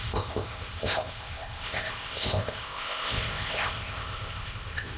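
Minced pork sizzling in a wok, stirred and scraped around the pan with a metal slotted turner in strokes about a second apart. A steady low hum runs underneath.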